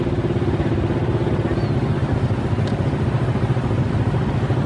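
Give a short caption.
Diesel-electric locomotive engine running with a steady low drone as the train approaches.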